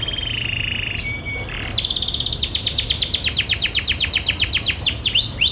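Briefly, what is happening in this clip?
Domestic canary singing: fast rolling trills and rapid runs of repeated chirps, phrase after phrase with short breaks, offered as the mating call of a female canary in breeding condition.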